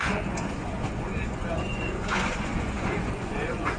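Open-air market ambience: a steady low rumble with faint background voices and a few sharp clacks, one near the start, one midway and one near the end.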